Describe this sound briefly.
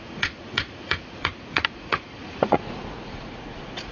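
A thin knife blade being worked down a split in a narrow wooden strip, the wood cracking as it parts.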